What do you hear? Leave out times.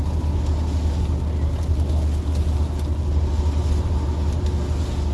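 Steady low rumble with an even hiss over it, heard from inside a car in heavy rain.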